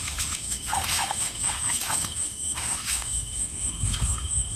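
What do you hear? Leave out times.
Night insects chirping in a steady, rapid pulsing rhythm, with water splashing and trickling as a cast net is hauled in by hand from a shallow fish pond.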